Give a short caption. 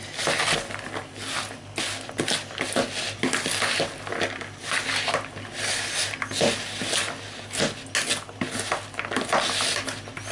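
A spoon mixing a filling of diced part-cooked potato, grated cheese and chopped onion in a bowl.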